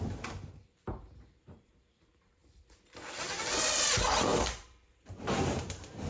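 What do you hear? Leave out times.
Cordless drill boring holes in a plastic 55-gallon drum, in several separate runs with short pauses between them.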